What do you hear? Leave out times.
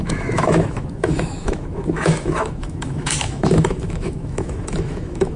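Scattered light clicks, taps and knocks of plastic fog lamp covers and trim being handled, over a faint steady low hum.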